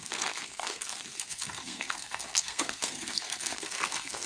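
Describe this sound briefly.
Cattle milling about on dry dirt: faint rustling with scattered light clicks and knocks of hooves and bodies moving.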